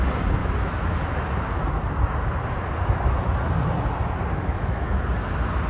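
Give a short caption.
Steady hum of distant highway traffic, an even low rumble with no distinct events.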